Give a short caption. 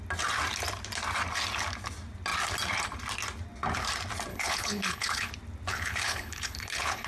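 Clams in their shells clattering against the side of a metal pot as a wooden spatula stirs them through sweet basil. The rattling comes in repeated spells with short pauses between stirs.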